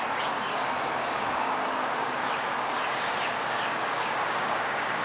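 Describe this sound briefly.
Outdoor rural ambience.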